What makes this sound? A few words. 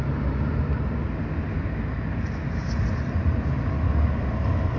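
traffic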